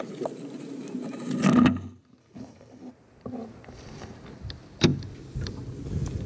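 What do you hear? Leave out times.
A bass being netted over the side of a fishing boat.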